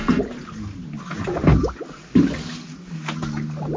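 A sharp knock about one and a half seconds in, a second thump just after it, and a few lighter clicks, over a low steady hum.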